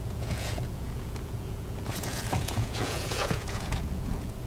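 A leather sneaker being handled and turned over in the hand: light rustles and small taps, a few of them about two to three and a half seconds in, over a steady low hum inside the car.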